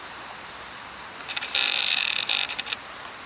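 Camera lens autofocus motor of a Nikkor 18-105 VR whirring as it refocuses, picked up close by the camera's built-in microphone: a few stuttering starts about a second in, then a high buzz for about a second that cuts off suddenly.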